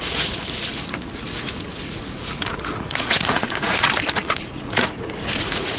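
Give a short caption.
A gloved hand digging and scraping in stony, gravelly soil to work nobiru (wild onion) bulbs loose, with irregular crunching and small stones clicking.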